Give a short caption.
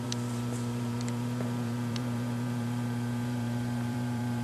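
Enco X6320A milling machine's electric motor running with a steady hum.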